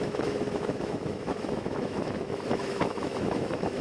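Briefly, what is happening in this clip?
Motorcycle engine running at a steady cruise, heard from the riding bike with wind rushing over the microphone.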